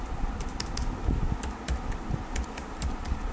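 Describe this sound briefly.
Computer keyboard being typed on: irregular key clicks as a short phrase is entered, over a low steady background hum.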